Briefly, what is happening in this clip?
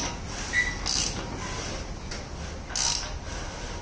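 A hand ratchet on the crankshaft bolt of an LS3 V8 short block, worked in strokes to turn the crank over by hand with the timing chain and cam gear fitted. It gives about seven short bursts of ratchet clicks at irregular spacing.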